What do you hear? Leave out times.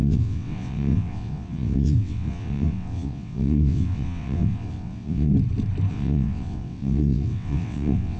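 Water rushing along the hull of a racing quad scull.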